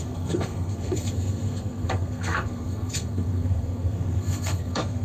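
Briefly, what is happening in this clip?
A steady low hum with a faint hiss, and scattered soft taps and clicks of fingers pressing and shaping fondant on a granite countertop.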